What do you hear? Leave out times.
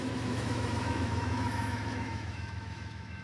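Freight cars rolling past: a steady rumble of steel wheels with the clickety-clack of wheels crossing rail joints.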